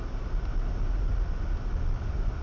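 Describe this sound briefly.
Steady road and engine rumble inside a car driving at about 40 km/h on a snow-covered road, picked up by the dashcam's microphone.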